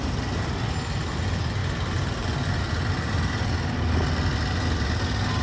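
Vehicle engines running in street traffic, a steady low rumble.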